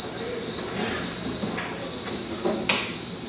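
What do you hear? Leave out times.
Crickets chirping in a steady, regularly pulsing chorus, with a few soft knocks here and there.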